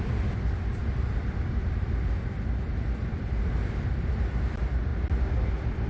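Airport express train running steadily, heard from inside the carriage: a low, even rumble with a faint steady hum.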